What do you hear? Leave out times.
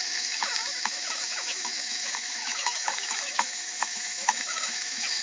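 Beef short ribs sizzling in hot oil in the steel inner pot of a Mealthy multi-pot on high sauté, with metal tongs clicking against the pot and meat as the pieces are turned.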